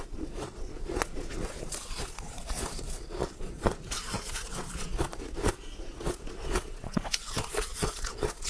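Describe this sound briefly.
Close-miked crunching and chewing of hard purple balls of food: a dense run of sharp, crackly bites and crunches one after another.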